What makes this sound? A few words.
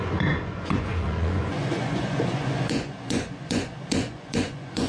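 hammer on anvil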